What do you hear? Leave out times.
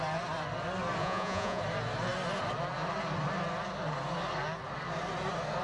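Several 125 cc two-stroke motocross motorcycles racing, their engines revving up and down as the riders accelerate over the track, with several engines heard at once.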